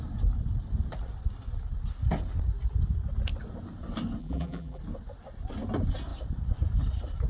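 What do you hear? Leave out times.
Work sounds from hand masonry with stone blocks and cement: scattered knocks and scrapes over a steady low rumble, with a few louder bursts.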